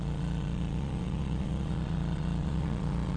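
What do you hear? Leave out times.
A pressure washer's small engine runs steadily, with the hiss of water jets spraying from a 15-inch surface cleaner as it is pushed across concrete.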